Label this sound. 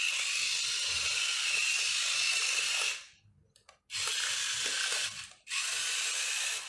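toy motor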